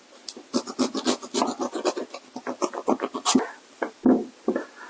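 Steak knife sawing through the crust of a freshly baked gluten-free loaf, a quick run of faint scratchy strokes, then a single louder knock about four seconds in.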